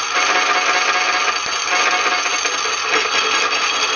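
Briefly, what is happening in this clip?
Metallic clicks and clinks over a steady motor hum.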